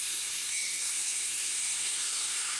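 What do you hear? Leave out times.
Continuous ratcheting mechanical clicking from a hand tool, as bolts are fastened on the steel frame of a roller heat press. A few sharp metal clicks stand out.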